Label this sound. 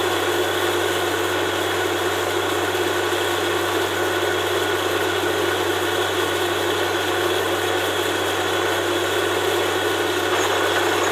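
drilling rig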